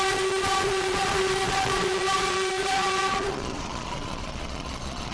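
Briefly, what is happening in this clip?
A loud vehicle air horn blows.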